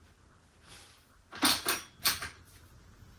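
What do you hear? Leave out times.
Adjustable dumbbells clicking and clunking as they are handled and lifted from their cradles.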